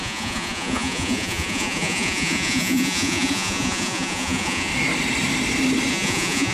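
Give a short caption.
Passenger coaches rolling slowly past: a steady low rumble of wheels on the rails.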